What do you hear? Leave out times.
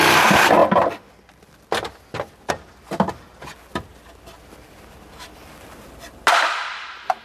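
Cordless jigsaw running steadily as it cuts the sink opening in a countertop.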